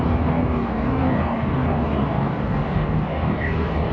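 Steady vehicle traffic noise: engines running with a low hum and a faint wavering engine tone.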